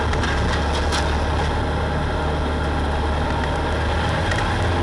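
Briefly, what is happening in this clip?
Super mini truck's engine running steadily at a low, even pitch, heard from inside the cab while lapping the track.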